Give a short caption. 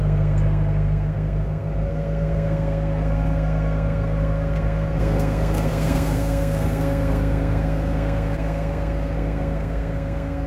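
Diesel engine of a combine harvester rebuilt as a tracked dump carrier, running steadily.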